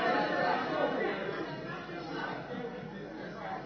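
Chatter of many voices in a large chamber, dying down over a few seconds.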